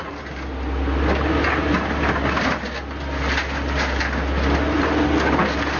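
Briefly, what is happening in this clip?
Tracked Volvo excavator's diesel engine running with a steady low drone while its bucket and hydraulic thumb crunch, scrape and knock through a pile of shed sheet metal and wood. There are brief lulls between grabs.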